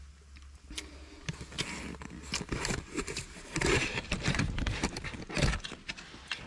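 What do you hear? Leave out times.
Close handling noise of a hand-held action camera being moved around: scattered clicks, rustles and scrapes over a low rumble.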